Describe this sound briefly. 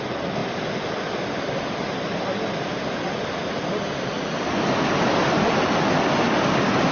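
Spring water gushing out over mossy rocks in small cascades and rushing down a shallow stony stream.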